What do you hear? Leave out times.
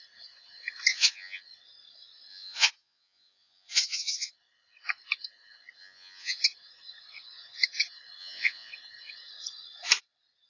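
Computer keyboard keystrokes typing terminal commands: irregular clicks, some single and some in quick runs of several, over a faint steady hiss.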